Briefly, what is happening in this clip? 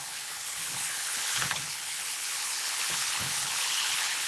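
Pork belly pieces sizzling in caramel in a hot pan as they are stirred with a wooden spatula: a steady sizzle, with a few short knocks of the spatula against the pan and meat.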